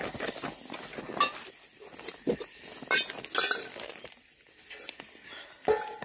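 A tent bag being packed and tied shut by hand: rustling with scattered sharp clinks, two crisp ones around the middle, and louder handling noise near the end.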